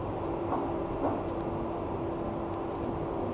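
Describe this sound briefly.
Electric welding arc on a motorcycle's steel muffler end, welding up a crack.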